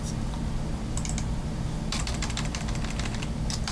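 Typing on a computer keyboard: a few light keystrokes about a second in, then a quick run of keystrokes through the second half.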